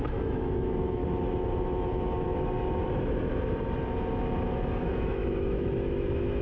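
Yamaha MT-10's crossplane inline-four engine running at steady revs under way, with heavy wind rush over the microphone.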